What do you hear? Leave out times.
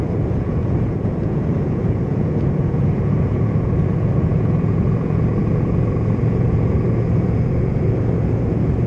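Cruiser motorcycle engine running steadily at road speed, heard from on the bike together with wind and road noise.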